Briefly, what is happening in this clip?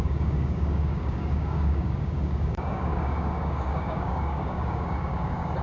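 Inside a Hankyu 2300 series electric train running: a steady low rumble from the wheels and track.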